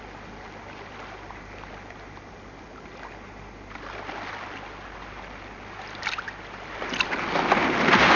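Shallow sea water washing over sand. A couple of sharp splashes come about two-thirds of the way in, then a louder surge of rushing water swells near the end and cuts off suddenly.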